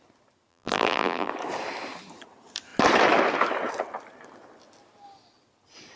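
Two loud firework bangs about two seconds apart, each followed by a long echoing rumble that fades away, with a few faint pops near the end.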